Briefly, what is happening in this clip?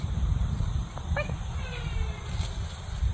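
Outdoor field ambience: a low wind rumble on the microphone, with scattered bird chirps and calls throughout.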